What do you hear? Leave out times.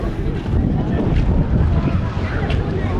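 Wind rumbling on the camera microphone over steady street noise, with indistinct voices in the background.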